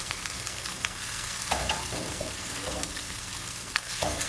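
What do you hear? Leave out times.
Seasoned chicken bits sizzling in a frying pan on a gas stove, stirred and scraped with a wooden spatula.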